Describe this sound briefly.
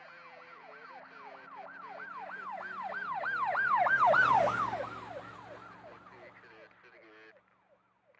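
A heartbeat.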